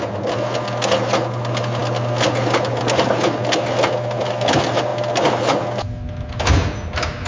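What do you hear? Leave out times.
A small printing machine running: a steady low hum under a rapid, irregular stream of clicks and ticks as paper feeds through.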